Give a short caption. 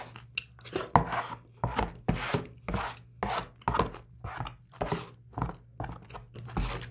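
Close-miked chewing of braised kimchi and rice, wet and slightly crunchy.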